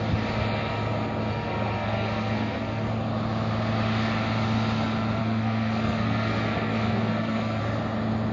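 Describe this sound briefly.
Combine harvester's diesel engine running steadily as the machine drives through a flooded field, a constant low drone with a noisy mechanical rush over it.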